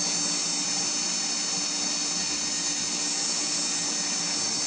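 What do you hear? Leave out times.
Electric rotary tool (flex shaft or Dremel-type) spinning a fine polishing wheel against the soldered seam of a sterling silver bead, a steady high whine, its tone shifting slightly late on.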